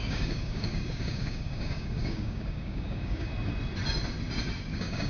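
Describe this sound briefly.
Freight train of double-stack container cars and autoracks rolling past: a steady loud rumble of steel wheels on rail, with recurring runs of clickety-clack over the rail joints and thin high wheel squeals now and then.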